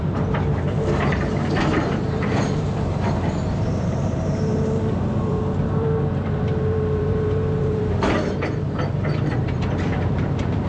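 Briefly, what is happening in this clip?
Amphibious excavator's diesel engine running steadily.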